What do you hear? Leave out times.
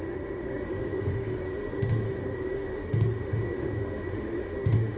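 TerraMaster F2 NAS cooling fan running at its maximum speed, heard close to the back of the unit: steady rushing air noise with a thin high whine.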